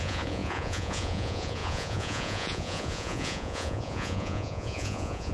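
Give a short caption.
Scattered light clicks and rustles of objects being handled, over a low steady rumble.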